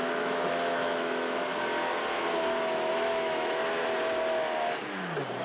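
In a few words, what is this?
car engine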